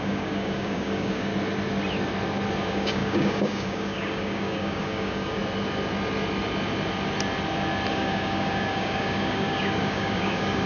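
Steady mechanical hum with a few short, high, falling chirps over it, and one brief bump about three seconds in.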